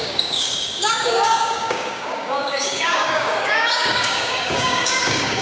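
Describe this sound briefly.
Basketball game sound in a reverberant gym: the ball bouncing on the wooden court under players, coaches and spectators calling out.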